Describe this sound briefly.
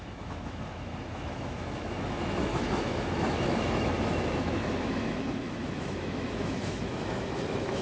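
An Irish Rail 071 Class diesel locomotive (EMD two-stroke V12) hauls an engineering train past.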